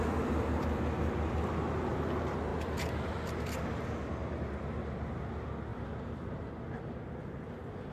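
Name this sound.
vehicle engine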